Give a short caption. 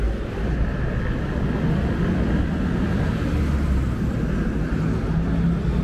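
Road traffic passing on a city street, a steady low rumble.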